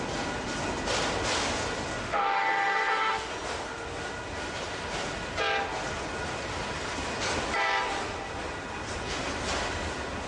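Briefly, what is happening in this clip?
Metra MP36PH-3S diesel passenger locomotive sounding its multi-note air horn as it approaches, in a run of short and long blasts.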